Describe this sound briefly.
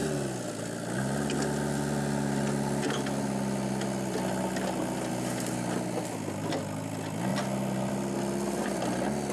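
JCB backhoe loader's diesel engine working under load.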